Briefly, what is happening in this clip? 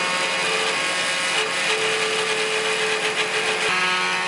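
Mini CNC spindle running a single-flute carbide end mill through aluminium plate: a steady machine whine of several tones with the rasp of cutting.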